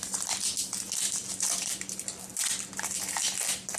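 Foil wrapper of a Pokémon card booster pack crinkling in the hands as it is worked open, in a series of irregular crackles, the loudest about two and a half seconds in.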